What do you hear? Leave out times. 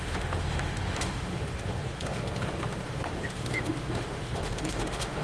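Ducklings pecking at grain feed in a plastic bowl: scattered small clicks and taps of their bills.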